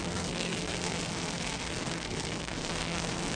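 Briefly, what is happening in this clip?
Formula Renault 2.0 race car's 2-litre four-cylinder engine at full throttle, heard onboard, its pitch climbing through each gear and dropping at each upshift.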